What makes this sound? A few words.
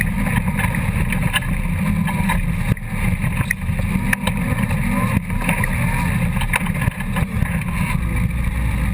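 buggy engine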